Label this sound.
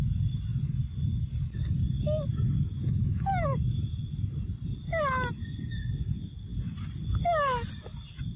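monkey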